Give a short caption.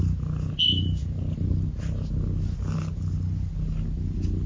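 Domestic cat purring steadily while being stroked.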